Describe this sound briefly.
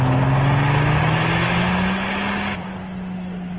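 Cummins diesel in a Dodge Ram pickup making a full-throttle pull on a chassis dyno.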